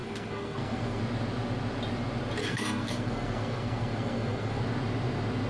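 Metal cookware and utensils clink together sharply a few times about two and a half seconds in, over a steady hiss and low hum of noodles cooking in a steel pot on an electric stove.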